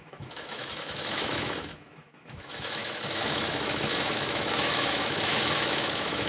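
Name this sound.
sewing machine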